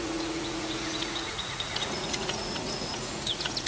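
A fiddle's last note rings on faintly and fades out about one and a half seconds in. It leaves quiet outdoor ambience with faint, short bird chirps.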